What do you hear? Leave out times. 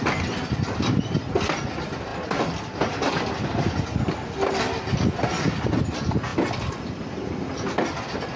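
A passenger train heard from aboard, its coach wheels clattering over rail joints and points with a steady running rumble underneath, as it runs into a junction yard. The clicks come often and at uneven spacing.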